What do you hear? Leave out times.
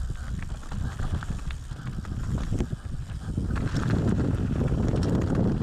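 Mountain bike running fast downhill over dirt and loose rocky gravel: a steady rush of tyre noise and wind on the microphone, broken by many small knocks and rattles as the bike hits bumps.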